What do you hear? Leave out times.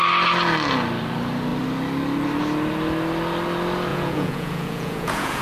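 A procession of performance cars accelerating away one after another, engines revving hard and falling back. A Mercedes SLR McLaren goes first.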